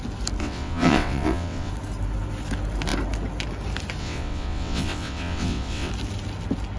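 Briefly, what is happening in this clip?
Bubble wrap and plastic packing being handled and pulled off a package, with irregular crinkling and crackling and a few louder knocks and bumps.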